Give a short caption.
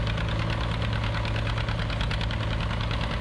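Vintage farm tractor engine running steadily under load while pulling a weight-transfer sled, with a constant low hum.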